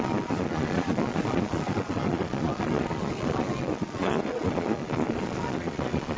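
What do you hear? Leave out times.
Wind buffeting the camera's microphone in an uneven rumble, with surf washing onto the beach behind it.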